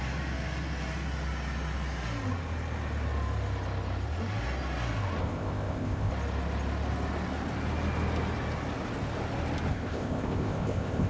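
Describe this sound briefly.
Heavy diesel engine of earthmoving equipment running under load.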